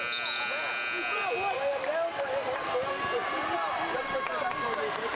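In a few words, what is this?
basketball game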